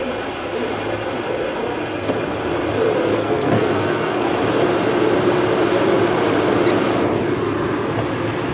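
Kitchen range hood exhaust fan running over a lit gas burner, a steady rushing hum that gets louder about two and a half seconds in.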